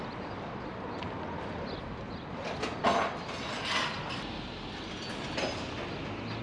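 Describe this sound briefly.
Construction site ambience.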